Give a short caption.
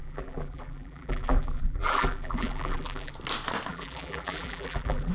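Hockey trading-card pack wrappers being torn open and crinkled, with cards shuffled in hand.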